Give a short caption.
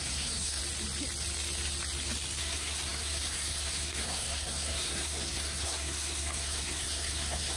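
Steady spray and splashing of splash-pad water jets and fountains.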